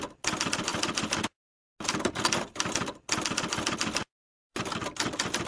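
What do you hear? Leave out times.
Typewriter keys clacking in quick runs of strokes, broken by two brief pauses.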